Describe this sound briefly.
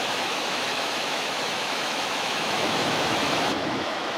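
Mountain river rushing steadily over rocks and small rapids, a constant even noise of flowing water.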